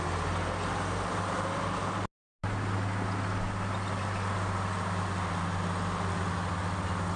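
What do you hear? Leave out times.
Heavy earthmoving machinery's diesel engine running steadily under load.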